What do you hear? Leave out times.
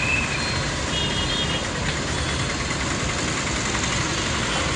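Steady low rumbling background noise, even in level throughout, with no distinct events standing out.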